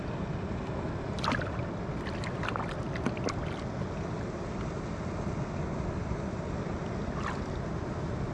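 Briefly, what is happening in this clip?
Shallow water sloshing and lapping steadily around a wading angler, with scattered sharp clicks and small splashes while a fish is unhooked with pliers in the water.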